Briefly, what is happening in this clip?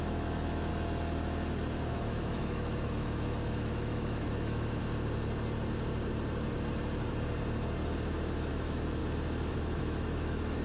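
Polaris RZR 570 side-by-side's single-cylinder engine running steadily under way.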